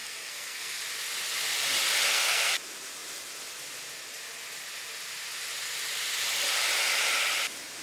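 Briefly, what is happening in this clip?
HO-scale slot car trucks pulling long trailer trains around a plastic slot track: the whir of their small motors and wheels running in the slots.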